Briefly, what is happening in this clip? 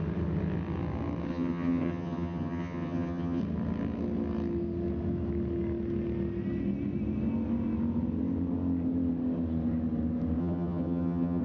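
A pack of Citroën 2CV autocross cars' air-cooled flat-twin engines running hard together, their pitches rising and falling as they rev through the corners.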